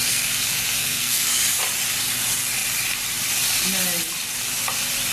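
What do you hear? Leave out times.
Raw beef slices sizzling loudly as they are laid on a hot Korean barbecue grill plate, a steady frying hiss, with a few sharp clicks of the metal tongs against the grill.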